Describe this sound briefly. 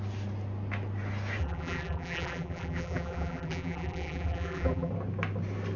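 Pen scratching and rubbing on greaseproof paper as it is drawn around the rim of a plastic dehydrator tray, with a few light clicks scattered through. A steady low hum runs underneath.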